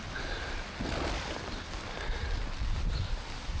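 Tent door zip pulled open and fabric rustling as someone climbs into a canvas-style hot tent, over a steady hiss of heavy rain and low wind rumble on the microphone.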